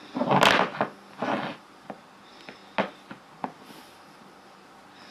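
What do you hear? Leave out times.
A phone in its case knocked and set down on a wooden tabletop: a few knocks and scrapes.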